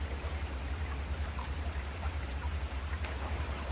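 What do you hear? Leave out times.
Shallow brook trickling and babbling over a pebble bed, with a steady low rumble underneath.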